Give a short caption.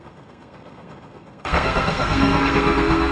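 Steam locomotive approaching: a rapid chuffing rattle that grows steadily louder.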